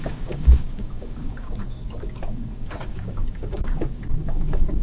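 Wind buffeting the microphone and small waves slapping against an open fishing boat's hull, making a steady low rumble with many short knocks and splashes.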